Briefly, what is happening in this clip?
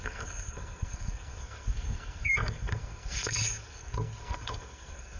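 Low wind rumble on the microphone of an outdoor camera, starting after a moment of silence.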